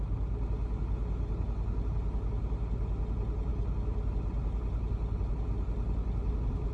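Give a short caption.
Engine and road noise inside the cabin of a moving car: a steady low rumble.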